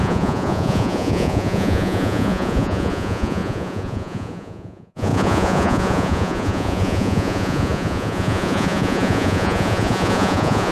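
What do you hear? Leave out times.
Ocean surf breaking over rocks.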